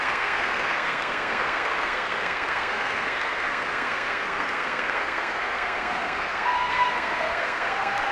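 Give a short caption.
A large audience applauding steadily.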